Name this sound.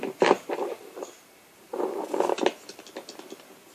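LEGO bricks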